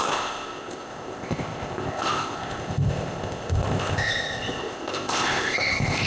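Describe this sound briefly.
Badminton rally: several sharp racket hits on the shuttlecock.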